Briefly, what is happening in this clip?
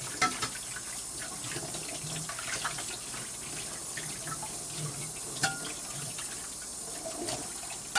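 Water running from a kitchen tap into a sink while dishes are washed, with small clicks of handling throughout.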